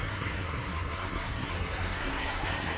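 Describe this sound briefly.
Steady city road traffic: car engines and tyres running past on a busy street, a continuous low, even noise.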